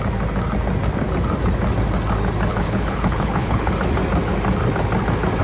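A heavy engine idling steadily, a bulldozer engine sound.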